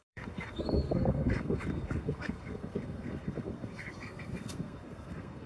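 Canada geese calling with short honks as they crowd in to take bread from a hand on the water, over a steady outdoor hiss. The sound starts after a brief gap just under half a second in.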